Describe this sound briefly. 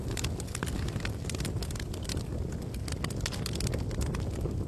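Wood fire burning, with a steady low rush of flame and frequent sharp crackles and snaps from the burning wood.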